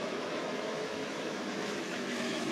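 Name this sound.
race cars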